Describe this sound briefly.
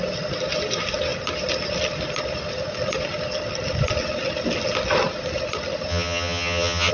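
Bubble wrap squeezed by hand.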